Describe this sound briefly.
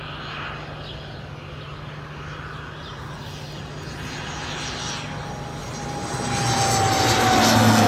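Crop-duster airplane flying low overhead.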